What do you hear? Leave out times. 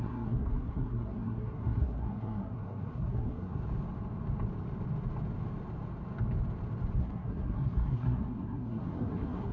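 A car driving along a city street, heard from inside the cabin as a steady rumble of engine and road noise.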